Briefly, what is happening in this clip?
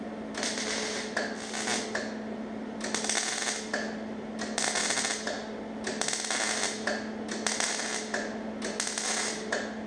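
MIG welder laying a row of short spot welds along a sheet-steel quarter-panel seam.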